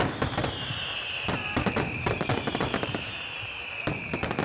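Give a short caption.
Aerial firework shells bursting in a dense, rapid barrage of bangs over a steady crackle.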